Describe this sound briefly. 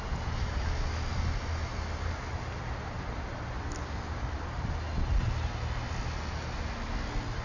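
Steady low outdoor rumble, with no distinct events.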